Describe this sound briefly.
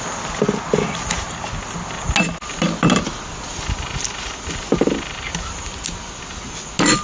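Cleaver knocking and tapping on a wooden cutting board.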